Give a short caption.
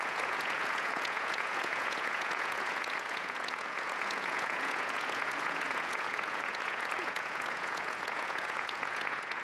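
Audience in a concert hall applauding steadily.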